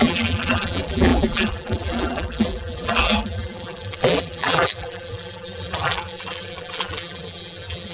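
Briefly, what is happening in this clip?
Electric drill running steadily, turning the auger of a metal hand-crank meat grinder as it grinds meat. Irregular clicks and knocks come through the hum.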